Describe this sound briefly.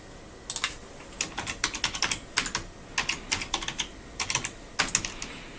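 Computer keyboard being typed on: faint, irregular key clicks as words are typed in.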